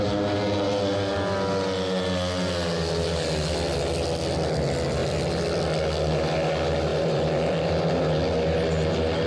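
A pack of speedway motorcycles racing, their 500 cc single-cylinder methanol engines rising and falling in pitch as the riders throttle through the bend and down the straight. Several engines sound at once, their notes overlapping.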